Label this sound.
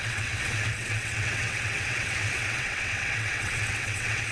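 motorcycle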